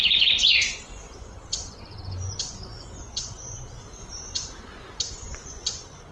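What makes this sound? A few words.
animal calls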